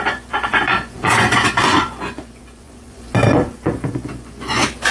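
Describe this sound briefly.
Dishes and cutlery clattering.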